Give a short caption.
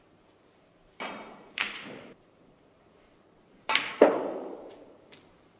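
Snooker shot.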